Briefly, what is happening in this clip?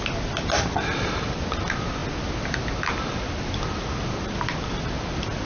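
Scattered clicks and taps of a small hand tool working a hard plastic model-kit part.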